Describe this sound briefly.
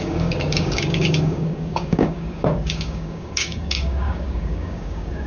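Snap-off box cutter handled and slitting the seal on a cardboard phone box.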